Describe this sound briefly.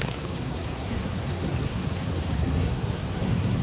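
Outdoor savanna ambience: insects trilling steadily over a low, steady rumble.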